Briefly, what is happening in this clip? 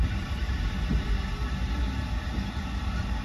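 A passenger train running, heard from inside a carriage with its windows open: a steady low rumble of wheels on the track.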